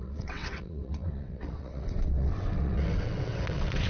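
Kia Carens' 1.5-litre petrol engine started with the push-button starter, heard from inside the cabin. It catches about two seconds in and settles into a steady idle.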